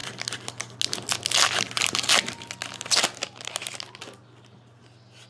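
Foil wrapper of a 2012-13 Upper Deck Artifacts hockey card pack being torn open and crinkled by hand, a dense crackling for about four and a half seconds. Then it falls quiet, leaving a low steady hum.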